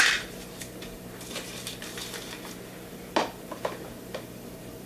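A metal spoon scooping cornstarch from a plastic container. There is one sharp clack just after the start, a faint scraping through the middle, and a few light clicks of the spoon against the container a little after three seconds in.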